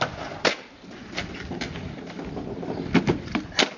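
Skateboard rolling on concrete, the wheels rumbling, with sharp clacks of the board and wheels striking, several in quick succession about three seconds in.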